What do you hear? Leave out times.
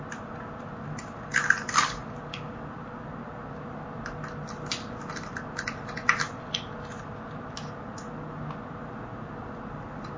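Hands handling small plastic RC car parts and wiring.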